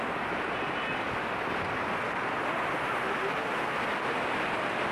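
Muddy flash-flood torrent carrying rocks and debris rushing down a street: a loud, steady rush of water with no let-up.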